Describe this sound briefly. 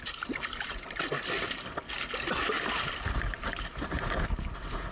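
A hooked sea bass thrashing at the water's surface while being landed.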